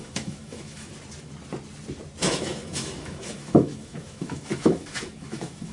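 Border collie puppies scuffling in play on a carpet: faint soft patter and irregular bumps, with a sharper knock about three and a half seconds in.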